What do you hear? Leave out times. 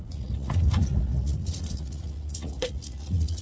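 Beaded and crystal dangles on a silicone mermaid shell top clicking and jangling against each other as the top and its straps are handled, with a low rustle of handling.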